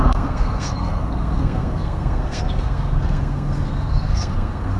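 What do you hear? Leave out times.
Birds chirping.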